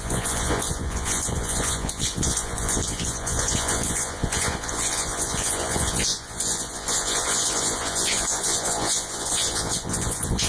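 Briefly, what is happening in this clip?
Footsteps crunching over grit and rubble on a ruined concrete floor, heard as dense, irregular crackling and scattered clicks.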